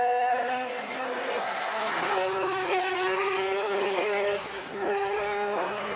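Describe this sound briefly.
Car engines running at high revs as cars drive hard through a bend on a racetrack.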